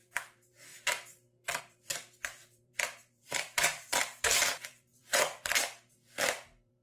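Metal spoon stirring granulated sugar and agar powder in a stainless steel pot: a run of scraping, swishing strokes, about two a second, that stops about six and a half seconds in.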